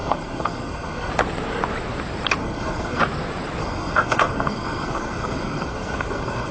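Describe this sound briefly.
Spinning fishing reel and rod being handled for a cast: a handful of scattered sharp clicks and ticks.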